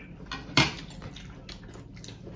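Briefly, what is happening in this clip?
Close mouth sounds of eating pho: soft chewing and small clicks of spoons and utensils against bowls. Noodles are slurped.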